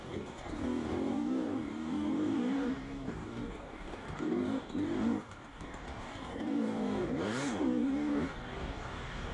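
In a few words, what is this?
motorcycle engine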